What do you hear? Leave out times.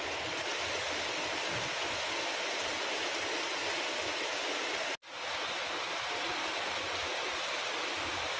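Heavy rain pouring down steadily on a street and rooftops, a dense even hiss.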